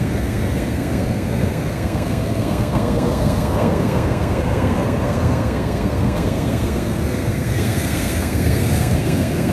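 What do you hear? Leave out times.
Sea surf breaking and washing against a rocky breakwater, a continuous rushing that rises and falls slightly, with wind buffeting the microphone.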